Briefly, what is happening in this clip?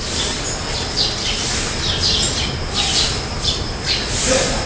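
Two cats chewing food from a plastic plate: a run of faint, quick crunching clicks, with a bird chirping briefly in the background.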